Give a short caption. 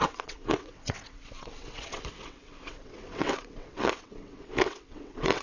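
Crushed ice dusted with matcha powder being bitten and chewed close to a clip-on microphone.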